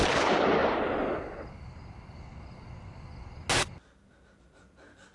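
A single loud gunshot with a long echoing decay, then about three and a half seconds later a short sharp crack, after which the sound cuts off abruptly.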